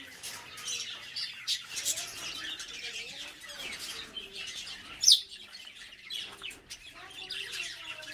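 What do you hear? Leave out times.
A flock of aviary parrots, African grey parrots and smaller green parakeets, chattering and squawking.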